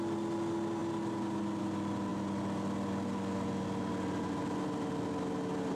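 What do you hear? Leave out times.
Xenon gyroplane's engine and pusher propeller running steadily on a landing approach, heard from inside the cabin.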